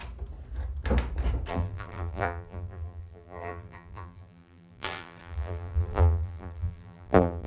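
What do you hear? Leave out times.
Irregular knocks, creaks and scrapes of metal on wood as nails are pulled with pliers from a metal bracket on an old chestnut wooden table.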